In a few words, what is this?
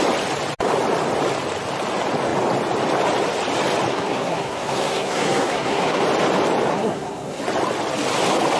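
waves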